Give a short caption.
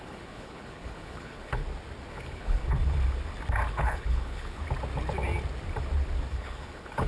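Wind buffeting the microphone over water splashing against a plastic kayak hull, with scattered sharp knocks and splashes.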